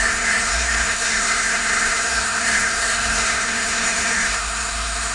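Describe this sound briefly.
Pen-style electric rotary tool (a manicure drill) with a small diamond bur, running at steady high speed and grinding burrs off the sawn edges of a metal fork. A constant motor whine sits under a gritty grinding hiss that swells and eases as the bit is worked along the edge.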